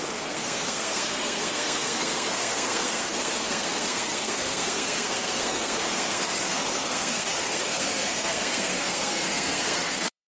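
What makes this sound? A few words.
river rapids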